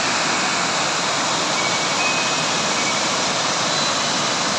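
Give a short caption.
Water pouring over the crest of a rubber dam and cascading down its face, a steady unbroken rush.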